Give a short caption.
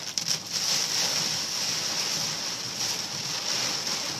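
Hail and heavy rain drumming on a vehicle's roof and windows, heard from inside as a dense, steady clatter of many small hits.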